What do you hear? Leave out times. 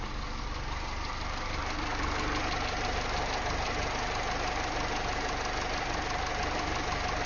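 Opel Combo's four-cylinder petrol engine idling steadily with the bonnet open, at an idle speed that is too low. The engine has a running fault that the owner is chasing.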